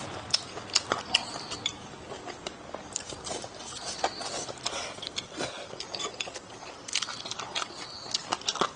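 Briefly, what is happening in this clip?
Close-miked eating: wet chewing of pan-fried pork intestines with rice, with wooden chopsticks clicking and scraping against the bowl in many small sharp clicks throughout.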